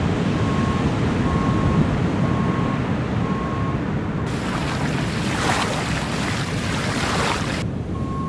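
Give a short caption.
Ocean surf.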